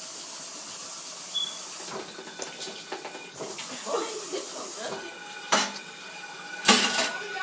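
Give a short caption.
Dishes and utensils being handled at a kitchen counter.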